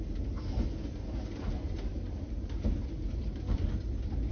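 Tram running on rails: a steady low rumble with scattered clicks and knocks from the wheels and track.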